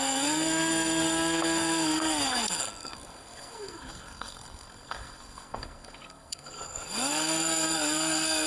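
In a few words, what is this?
RC plane motor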